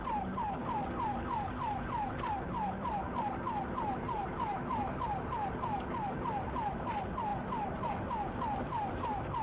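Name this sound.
police siren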